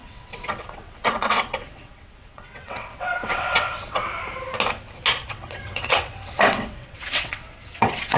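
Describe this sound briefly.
Steel C-clamps being unscrewed and knocked down onto a wooden workbench while the glued wooden block is handled: a string of clicks, clinks and wooden knocks.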